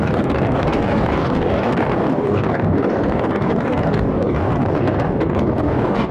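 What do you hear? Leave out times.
Strong wind buffeting the microphone, a steady loud rush with no thunder claps, from the outflow of an approaching thunderstorm squall line.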